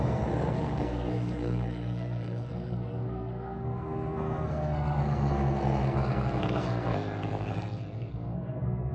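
F900R Cup race motorcycles with BMW F 900 R parallel-twin engines, ridden hard past on the circuit. The pitch climbs as they accelerate and breaks at a gear change about seven seconds in.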